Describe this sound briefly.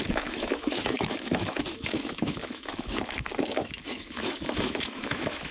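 A digging tool chopping and scraping into hard-packed clay earth.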